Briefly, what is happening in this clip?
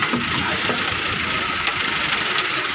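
Diesel engine of a small concrete mixer truck running as the truck drives slowly up and past.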